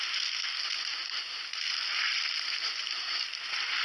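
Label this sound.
corn stalks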